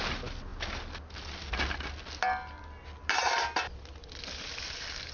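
Clinking and rattling of hard objects. A ringing clink comes about two seconds in, followed by a louder, brief rattle.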